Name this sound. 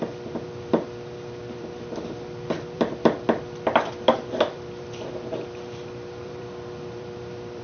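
glass cup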